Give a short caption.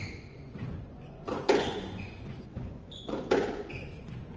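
A long squash rally.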